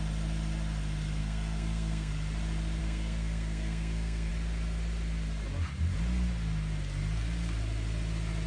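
Caterham Seven engine idling steadily, with a short dip and rise in engine pitch about five and a half seconds in as the car pulls forward out of the garage.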